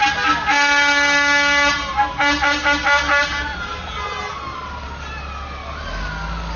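Vehicle horns honking in a string of short toots with one longer blast, then a siren winding down in slow falling wails. A passing truck's engine rumbles low near the end.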